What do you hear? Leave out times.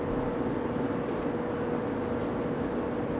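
Steady mechanical drone with one constant mid-pitched tone over a broad rumble.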